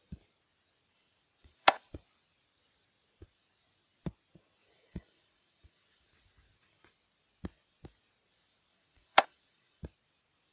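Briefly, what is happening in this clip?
Irregular sharp taps and knocks on a tablet touchscreen, about fifteen short clicks at uneven intervals with a few soft scuffs between them, two of them much louder than the rest, over a faint steady hiss.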